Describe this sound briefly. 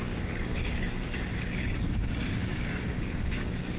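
Water sloshing and splashing against a sea kayak's hull as it is paddled, over a steady low rumble.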